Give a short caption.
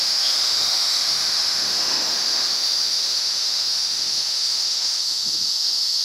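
A steady, high-pitched chorus of insects, unbroken throughout.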